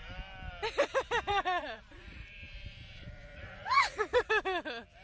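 Sheep bleating twice, each call about a second long with a quick wavering pitch.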